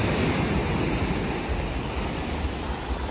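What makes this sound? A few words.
sea waves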